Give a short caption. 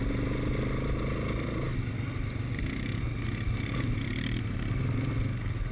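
Quad bike engine running under way.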